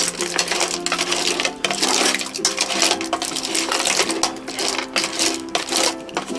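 Clam and mussel shells and prawns clattering against a metal pot and each other as they are stirred with a wooden spoon: a dense, irregular run of clicks and rattles.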